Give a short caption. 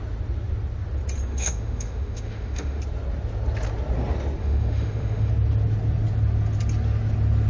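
Low steady rumble with scattered light metallic clicks of tools being handled.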